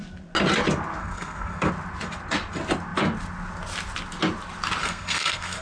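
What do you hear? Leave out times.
Steel tube being worked out of and back into welded flat-bar brackets on an ATV frame, a tight press fit.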